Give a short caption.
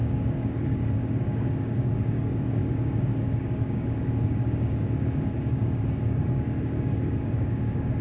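Steady cabin noise of an Airbus A350-900 in its climb: the low drone of the Rolls-Royce Trent XWB turbofans and the rush of airflow, with a few faint steady tones held over it, heard from inside the cabin.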